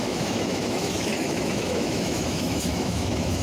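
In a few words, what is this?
freight train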